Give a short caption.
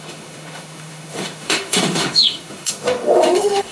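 Birds chirping.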